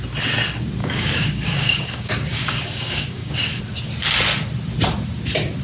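Sticky lint roller rubbed over a black fleece hoodie in a series of short strokes, the strongest about four seconds in, with a hand brushing the fabric. A low steady hum runs underneath.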